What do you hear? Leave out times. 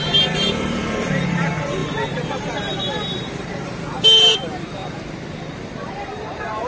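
Busy street noise with a crowd's voices and several short vehicle horn honks.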